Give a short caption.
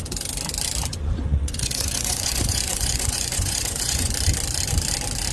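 Uneven low rumble of wind buffeting the microphone, with water moving against the hull of a drifting boat.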